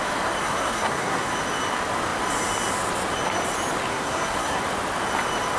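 Steady outdoor background: an even hiss with faint high-pitched steady tones, a brief extra shrill patch about halfway through, and a few soft ticks.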